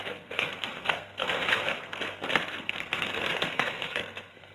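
Plastic spinach packaging crinkling and rustling as it is handled, an irregular crackly rustle in bursts that stops shortly before the end.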